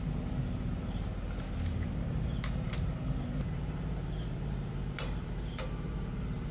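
A few light clinks of a steel spoon against a steel saucepan of boiling water, the loudest about five seconds in, over a steady low hum.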